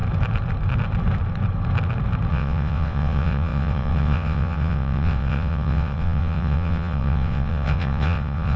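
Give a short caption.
Wind rumbling over a GoPro action camera's microphone on a moving bicycle, mixed with tyre and road noise. It runs steadily, with a sharp click or rattle now and then.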